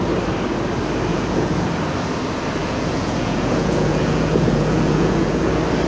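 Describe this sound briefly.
Heavy diesel machinery running: the engines of a Volvo EC380D crawler excavator and dump trucks, their pitch rising and falling with load.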